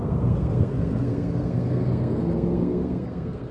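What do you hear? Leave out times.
Exhausts of Ford Mustangs driving past one after another.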